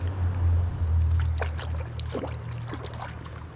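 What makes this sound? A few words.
water splash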